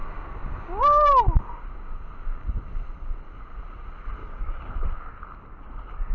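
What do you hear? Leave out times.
Water sloshing and splashing against a surfboard paddled through choppy lake water, with wind rumbling on the microphone.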